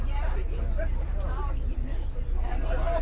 Oslo, Boat 91, Aker brygge to Dronningen
Norway, Oslo, boat, sea, binaural